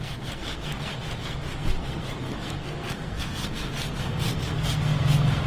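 Fingers scrubbing a shampoo-lathered scalp and hair, a quick, even rhythm of wet, soapy rubbing strokes, about three to four a second.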